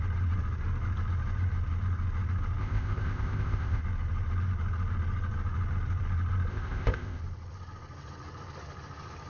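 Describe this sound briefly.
Boat's outboard motor idling steadily with a low hum.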